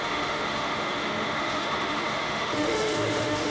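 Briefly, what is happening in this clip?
Ikeda RM-1575 radial drill press boring into steel plate with a large twist drill under a coolant jet: a steady machine hum with several held whining tones from the spindle head, over the scraping of the cut. The tone changes abruptly a few times.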